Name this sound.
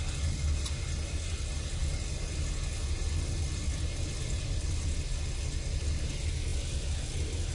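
water tap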